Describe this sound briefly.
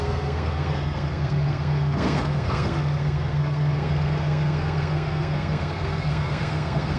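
Steady engine drone and road noise heard from inside a vehicle's cabin while it drives along a highway.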